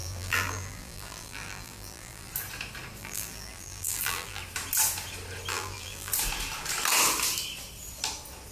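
Scattered clicks and knocks of hands-on handling work, the loudest a sharp knock about seven seconds in, over a faint low hum.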